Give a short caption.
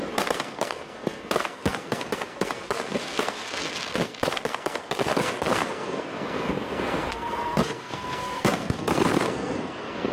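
Aerial fireworks display: shells bursting in quick, irregular succession, loud sharp bangs over continuous crackling.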